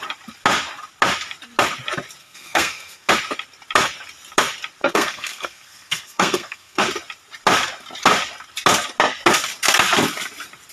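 Machete chopping into a dry bamboo pole: a steady run of sharp woody strikes, about two a second.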